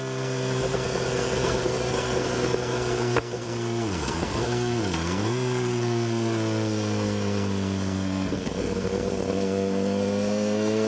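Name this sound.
motorcycle engine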